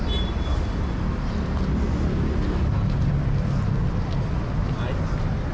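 City-centre street ambience: a steady low rumble of traffic with people's voices in the background, and a brief high-pitched tone about half a second in.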